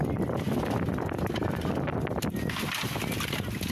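Freshly harvested tilapia flopping and slapping against plastic crates as they are sorted by hand: a dense, irregular patter of wet slaps and knocks over a steady low rumble.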